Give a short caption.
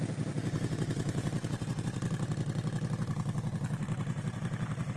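2009 Suzuki SFV650 Gladius's 645 cc V-twin idling steadily, a throaty, even pulsing beat.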